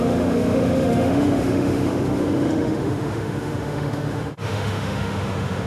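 Ferrari 599 GTB's V12 engine running as the car pulls away at low speed, loudest in the first two seconds and easing off after. About four and a half seconds in, the sound breaks off abruptly for an instant and an engine runs on after it.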